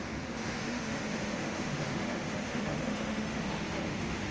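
Malwa Agro Industries 'tokri' model threshing machine running, a loud, steady mechanical noise with a low hum under it.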